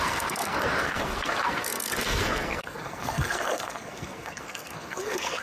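Creek water running, with splashing as a trout is handled in a landing net in shallow water. It drops quieter about two and a half seconds in.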